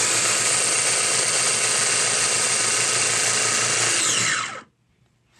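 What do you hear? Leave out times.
Small electric blender blending aloe vera gel and coconut oil: first a run of clicks and knocks as the lid and motor top are fitted.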